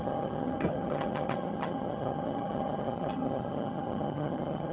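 Driver's cab of an electric train standing at a station: a steady electrical hum with a constant whine, and a few sharp clicks, the loudest about a second in and several smaller ones just after.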